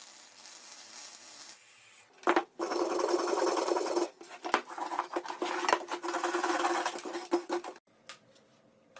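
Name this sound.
welding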